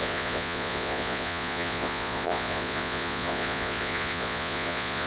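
Freezing rain falling steadily in an ice storm: a constant hiss of ice pellets and rain pattering down, with one short sharp tick about two and a half seconds in.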